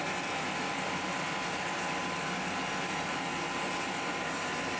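Steady hum of running kitchen machinery in a field kitchen, with a faint steady whine above it.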